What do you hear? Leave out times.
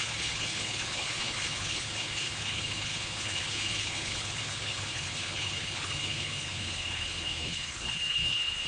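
Jodel DR1050 light aircraft engine running steadily with wind hiss, heard in the cockpit while landing.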